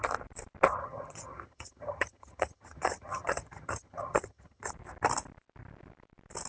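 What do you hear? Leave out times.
Large serrated kitchen scissors snipping through the side seam fabric of a pair of shorts: a rapid, irregular run of short cuts.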